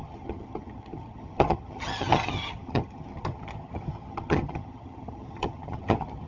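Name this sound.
cordless drill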